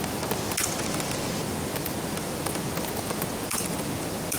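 A few faint, widely spaced computer keyboard key clicks, about three clear ones, over near silence.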